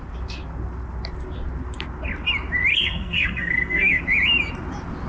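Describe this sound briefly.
A small songbird singing one short phrase of quick rising and falling chirps, over faint steady background noise.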